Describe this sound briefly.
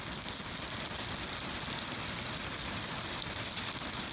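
Cherry tomatoes sizzling in hot oil in a cast iron skillet, over the steady rush of a fast-flowing river swollen by rain.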